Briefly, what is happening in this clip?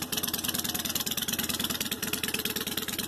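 Harley-Davidson V-twin motorcycle engine running at a steady idle, a continuous even beat of exhaust pulses.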